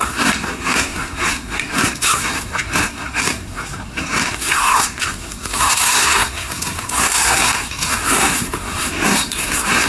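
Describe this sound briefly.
A person biting off and chewing mouthfuls of a frozen flavoured ice block, with continuous crisp, crackly ice crunching.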